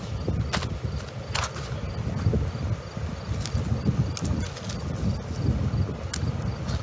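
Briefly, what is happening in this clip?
Wind rumbling and buffeting on the microphone outdoors, rising and falling in gusts.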